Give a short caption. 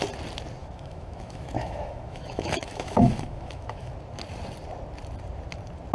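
Axe bits being swung into a log to stand the axes up in the wood, heard as sharp chops.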